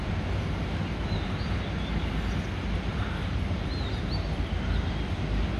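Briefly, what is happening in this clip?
Steady low outdoor rumble of town ambience.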